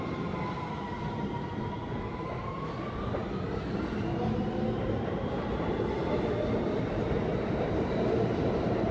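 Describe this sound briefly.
Siemens-propelled R160B subway train pulling out and accelerating.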